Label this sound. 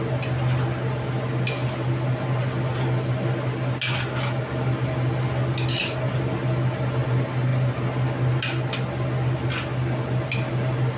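spoon in wok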